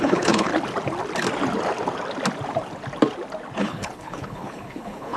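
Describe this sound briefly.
Canoe being paddled.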